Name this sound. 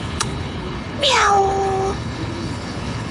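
cat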